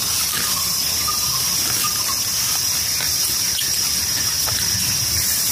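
A steady, high-pitched insect drone, with a few faint clicks.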